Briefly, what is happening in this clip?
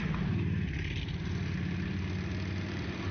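A stream of motorcycles riding past one after another.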